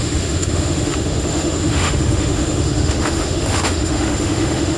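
Young macaque biting and chewing a ripe mango: a few brief soft clicks and crunches, irregularly spaced, over a steady low rumble and a thin steady high tone.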